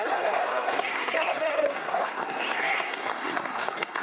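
An audience applauding, with voices calling out over the clapping.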